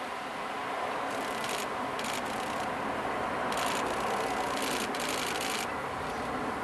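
Twin GE9X turbofans of a Boeing 777X-9 in a flypast: a steady jet engine noise slowly growing louder. Several short bursts of rapid camera shutter clicks sound over it.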